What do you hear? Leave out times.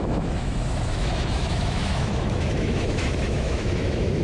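Wind rushing over an action camera's microphone on a moving snowboarder, a loud steady rumble, with the snowboard's edge scraping across packed snow in swells of hiss as it carves from turn to turn.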